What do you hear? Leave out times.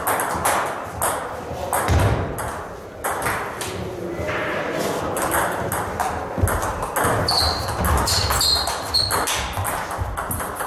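Table tennis balls clicking on bats and on the table in back-and-forth rallies, in irregular runs of quick ticks, with strokes from two tables overlapping.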